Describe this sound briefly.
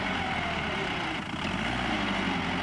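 Kubota tractor's diesel engine running as the tractor pushes and grades soil with its front blade.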